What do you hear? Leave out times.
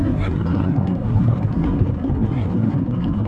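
Steady low rumble of a car heard from inside the cabin, road and engine noise, with a few short high-pitched voice sounds from a child now and then.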